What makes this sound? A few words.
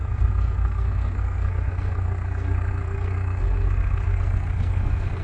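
excavator engine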